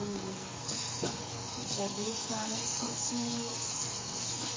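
Sliced onions sizzling in hot oil in an aluminium pot while a wooden spatula stirs them. The sizzle grows louder about a second in.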